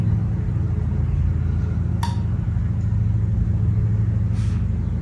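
Steady low background hum, with one light click about two seconds in and a brief soft scrape near the end: small handling noises from working a rubber shore-power plug boot with a cutting tool.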